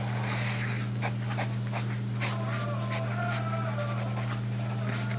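Pen strokes scratching on sketchbook paper, short and irregular as a drawing is sketched, over a steady low hum.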